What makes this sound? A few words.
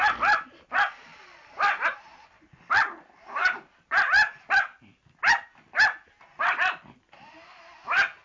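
dog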